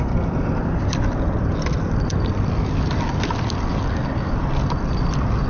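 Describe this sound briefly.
Steady low rumble of wind buffeting the microphone, with a few faint clicks from the rod and reel being handled.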